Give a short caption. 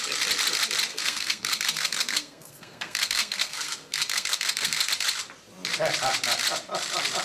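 Many camera shutters firing in rapid, overlapping bursts, broken by a few short pauses, with low voices underneath.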